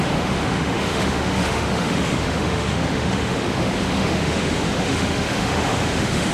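Sea surf washing and churning against the boulders of a rock jetty, a steady rushing, with wind buffeting the microphone.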